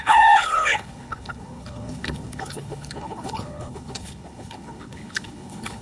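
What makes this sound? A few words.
chicken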